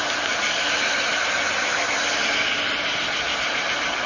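Handheld electric hair dryer running steadily, blowing a constant hiss of air.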